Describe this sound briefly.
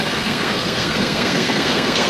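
Horse-drawn stagecoach approaching: a dense clatter of hoofbeats and rattling wooden wheels that grows slowly louder.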